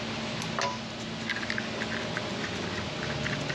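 Small clicks and taps of a pulley puller's parts being handled and fitted onto a pulley, with one sharper clack about half a second in. A steady low hum runs underneath.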